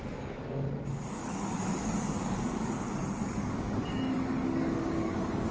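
Electric S-Bahn suburban train sound in an underground station: a steady rumble that changes abruptly about a second in, with a faint high hiss for the next two or so seconds.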